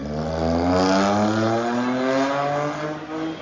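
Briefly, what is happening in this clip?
Volkswagen Polo GT engine and exhaust under hard acceleration.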